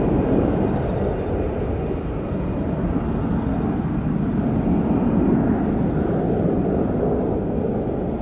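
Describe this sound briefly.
Boeing 737-400's CFM56 turbofan engines climbing away after takeoff.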